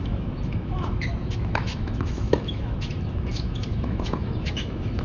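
A tennis racket strikes a ball with one sharp pop about two seconds in, with another sharp tap, likely the ball bouncing, just under a second before. Scattered light taps and shoe scuffs on the hard court sit over a steady low background rumble.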